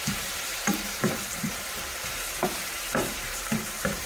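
Chopped tomatoes, onions and peppers sizzling softly in a frying pan as a spoon stirs them, with irregular light clicks of the spoon against the pan.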